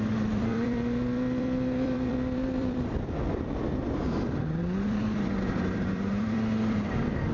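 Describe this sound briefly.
Yamaha snowmobile engine running under way.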